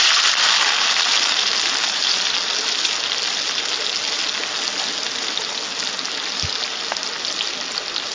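Chillies and leaves hitting hot oil in a wok: a sudden loud sizzle that settles into steady frying, dotted with faint pops and clicks.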